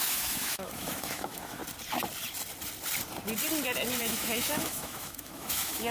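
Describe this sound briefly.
Foil rescue blanket crinkling and rustling continuously as it is wrapped and tucked around a casualty on a litter.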